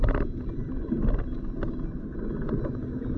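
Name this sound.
car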